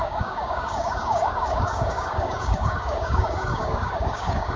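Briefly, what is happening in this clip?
Several emergency-vehicle sirens wailing at once, their pitches sweeping up and down and overlapping, over low rumbling gusts.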